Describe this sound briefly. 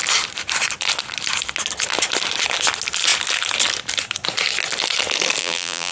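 Plastic wrapper on a pack of basketball trading cards crinkling and crackling continuously as it is worked open and pulled off the stack of cards by hand.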